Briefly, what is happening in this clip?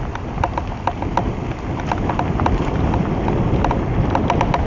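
Hardtail mountain bike rolling fast down a bumpy grass trail: a rising rumble of wind and tyre noise on the helmet microphone as the bike gathers speed.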